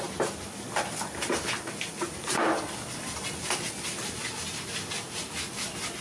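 Soapy hands rubbing lather into a monkey's wet fur: faint wet squishes and small clicks, with one sharper smack about two seconds in.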